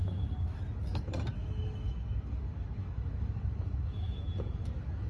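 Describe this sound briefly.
Steady low rumble of street traffic noise.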